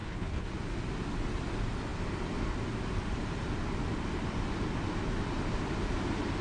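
Heavy ocean surf breaking and washing around shoreline rocks: a continuous low rumble of waves that swells slightly in the second half.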